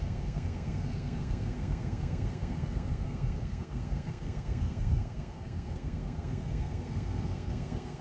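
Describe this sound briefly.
Steady road and engine rumble of a car driving at low town speed, heard from inside the cabin.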